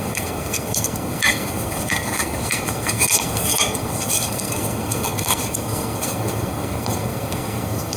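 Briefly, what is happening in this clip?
Hard plastic parts of a Gudetama Marugoto Pudding egg pudding maker clicking and scraping as an egg is fitted into its holder and a threaded ring is put on. Scattered sharp clicks.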